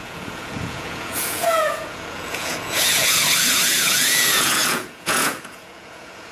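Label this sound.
drill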